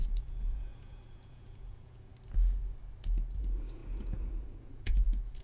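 Computer keyboard keys being typed slowly, a few irregular key clicks with pauses between them, over a steady low hum.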